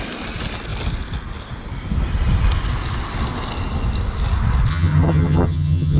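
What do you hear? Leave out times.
Wind buffeting the microphone: an uneven low rumble with a grainy rushing haze above it.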